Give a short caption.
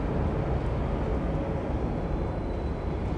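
Intermodal freight wagons loaded with swap bodies and semi-trailers rolling slowly past: a steady rumble of steel wheels on the rails.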